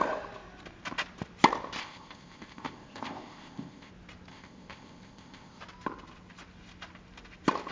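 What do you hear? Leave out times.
Tennis rally on a clay court.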